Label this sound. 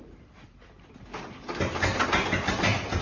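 truck engine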